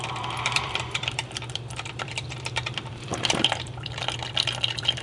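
Cuisinart single-serve coffee maker brewing: a steady hum from the machine as a thin stream of coffee pours and spatters into a paper cup.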